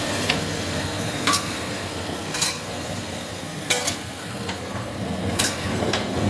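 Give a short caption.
Metal ladle clinking against a steel karahi while green beans and carrots are stir-fried.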